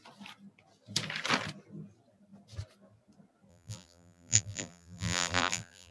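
Sheets of paper rustling as they are handled, in two short bursts a few seconds apart, with a couple of sharp clicks just before the second.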